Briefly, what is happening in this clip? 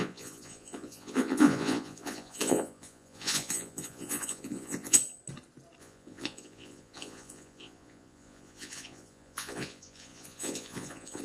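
Rustling and crinkling of plastic wrapping and the handling of a new crossbody bag and its strap, in irregular bursts with quieter gaps.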